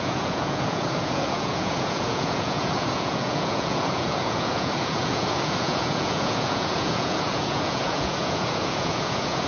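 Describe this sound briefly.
Engines of several outrigger fishing boats running steadily, mixed with the rush of rough surf breaking.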